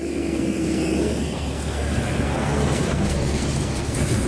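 Road traffic passing close by: a steady rush of engine and tyre noise with a deep rumble, swelling slightly as the vehicles go past.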